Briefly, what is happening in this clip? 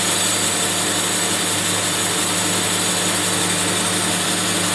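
Wood-Mizer bandsaw sawmill machinery running.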